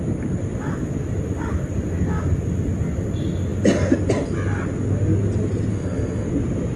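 A person coughing, a short double cough about three and a half seconds in, over steady outdoor background noise with a few faint crow caws earlier on.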